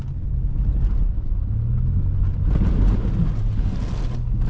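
Truck driving on a rough dirt road: a steady low rumble of engine and road noise, with rougher gravel and rattle noise swelling for a second or so in the middle.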